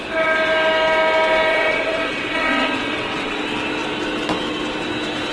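Model diesel locomotive's onboard sound system sounding its horn, a long blast and then a short one, over the steady running sound of the O-gauge train on the track. A single sharp click comes near the end.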